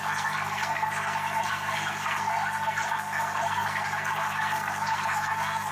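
Aquarium water circulating: a steady trickle with faint drips over an even low hum.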